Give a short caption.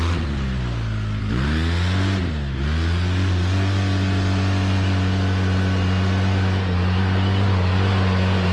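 Polaris RZR 800 side-by-side's twin-cylinder engine running at steady high revs while the machine spins donuts in dirt.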